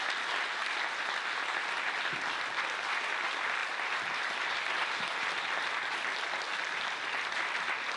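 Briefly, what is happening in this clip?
Audience applauding.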